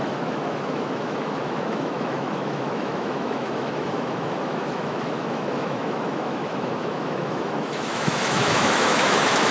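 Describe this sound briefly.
Heavy rain pouring down onto lake water and dock roofs, a steady hiss.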